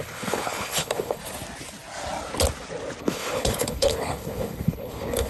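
Irregular sharp knocks and clicks, about a dozen spread unevenly, over a faint hiss; the loudest comes a little past the middle.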